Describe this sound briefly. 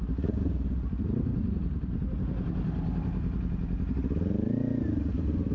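Kawasaki sport bike's engine running at low speed as the bike rolls slowly.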